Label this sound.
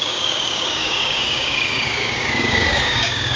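power saw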